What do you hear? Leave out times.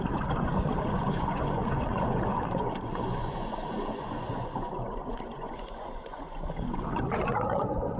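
Scuba breathing through a regulator underwater: a hiss on each inhale and gurgling bubbles on each exhale.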